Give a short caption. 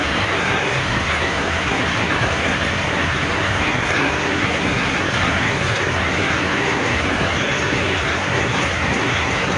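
Steady rain falling on wet pavement: a constant even hiss with scattered ticks of individual drops.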